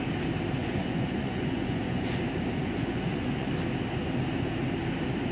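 Interior running sound of a Nagoya city bus on the move: a steady, low engine and road rumble, with a few faint light clicks of rattling.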